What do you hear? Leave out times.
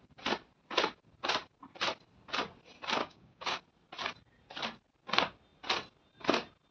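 A cloth swung against long wet hair to dry it.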